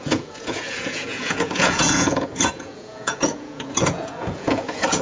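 A run of irregular mechanical clicks, knocks and rattles of something being handled, with a longer scraping, rattling stretch about one and a half seconds in.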